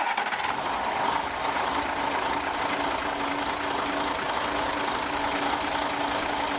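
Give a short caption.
Scania 141's V8 turbo diesel engine idling steadily, heard close up with the cab tilted open.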